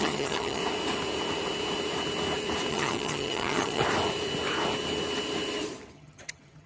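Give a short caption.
A machine running steadily with a loud hiss and a constant hum.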